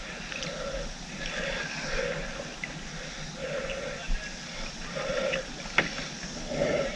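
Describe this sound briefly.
Water gurgling and lapping against a camera housing that bobs at the surface of a lake.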